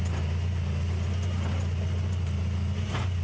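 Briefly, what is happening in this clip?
Honda Pioneer 1000-5 side-by-side's parallel-twin engine running steadily while driving over a rocky trail, heard from inside the cab, with scattered knocks and rattles as it goes over rocks.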